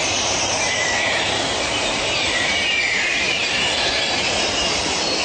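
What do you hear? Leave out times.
Nature ambience.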